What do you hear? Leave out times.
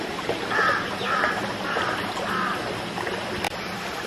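Small forest stream flowing and trickling over rocks, a steady rush of water.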